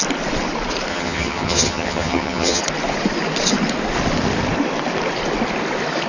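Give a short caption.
Shallow mountain stream running over rocks, a steady rush of water.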